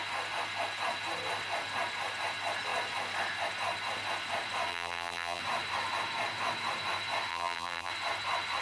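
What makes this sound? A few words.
model locomotive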